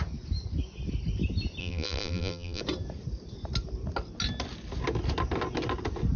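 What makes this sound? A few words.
water pouring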